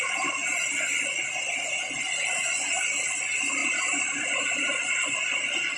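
Compressed natural gas jetting from a leaking pipeline with a steady, high hiss that does not let up.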